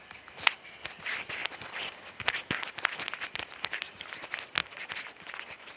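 Footsteps on an asphalt lane: a quick, irregular run of light taps and scuffs starting about half a second in.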